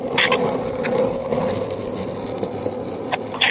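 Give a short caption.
Muffled scuffs and brief bursts of noise over a speakerphone call line.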